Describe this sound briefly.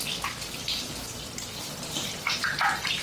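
Water spraying from a handheld shower head onto a man's head and hair, splashing and dripping into a shampoo basin in a steady hiss with many irregular splashes.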